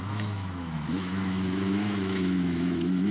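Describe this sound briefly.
Rally car engines revving hard through a stage, one car after another. Engine pitch climbs and drops again and again as they shift gears and lift for corners, with brief lulls between cars.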